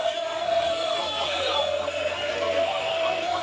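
A siren-like warbling sound, rising and falling about three times a second, over a steady droning tone, with the voices of a street crowd mixed in.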